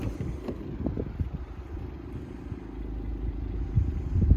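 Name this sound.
car door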